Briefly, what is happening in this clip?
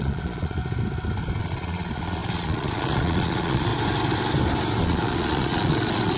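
Small single-cylinder petrol engine running steadily as it drives a walk-behind corn cultivator through the soil.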